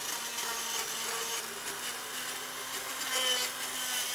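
Motorized equine dental float running, its grinding head rasping a horse's lower cheek teeth to take off the sharp edges on the tongue side. A steady motor hum under a continuous gritty grinding.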